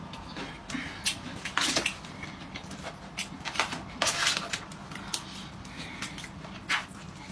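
A fork clicking and scraping in an aluminium foil takeaway tray, in irregular short clicks with a few longer scrapes.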